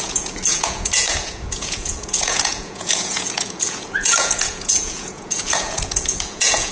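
A metal spoon scraping and clinking against a stainless steel bowl in irregular strokes, stirring a salad of chopped raw vegetables and crunchy fried snacks.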